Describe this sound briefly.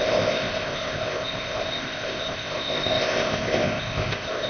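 Electric hand mixer running steadily with a constant motor whine, its beaters creaming a thick cream cheese, sugar and egg mixture in a stainless steel bowl.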